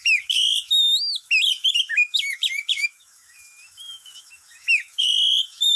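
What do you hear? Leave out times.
Oriental magpie-robin (kacer) singing.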